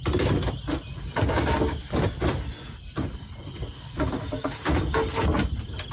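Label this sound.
tool strikes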